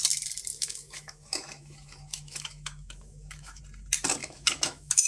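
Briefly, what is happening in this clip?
Clicks and clatter of small hard parts being handled: the opened radiometer's casing, wires and battery connector being moved about.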